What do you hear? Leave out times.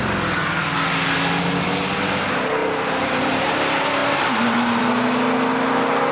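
Mercedes-Benz CLK AMG DTM's supercharged 5.4 L V8 with a catless exhaust, running hard as the car accelerates. The engine pitch climbs and drops several times as it changes gear.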